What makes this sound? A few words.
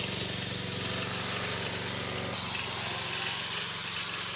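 lawn tractor engine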